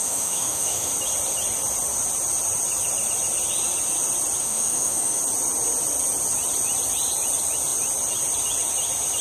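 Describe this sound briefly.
Steady, unbroken high-pitched drone of cicadas.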